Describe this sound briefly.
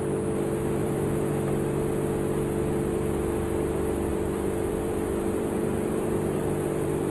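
A steady low electrical hum over faint room hiss.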